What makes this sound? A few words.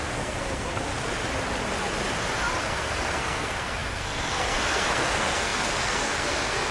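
surf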